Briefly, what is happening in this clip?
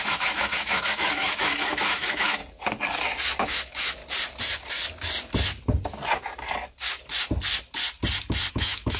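A hand brush scrubbing back and forth over a wet, rusty metal plate in quick strokes.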